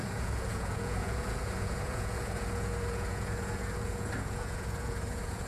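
Hitachi hydraulic excavator's diesel engine running steadily under load as the machine swings and lifts a bucket of soil, with a steady whine over the low rumble.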